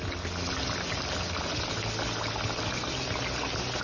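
Diced potatoes fizzing in vegetable oil, a steady hiss of small bubbles peppered with fine crackles: the low-heat first cook at about 110 °C that softens the potatoes.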